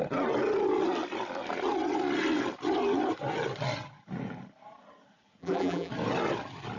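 Tigers roaring while they fight. The roaring is loud and rough for about four and a half seconds, dies down briefly, then comes again in a second burst about five and a half seconds in before fading out.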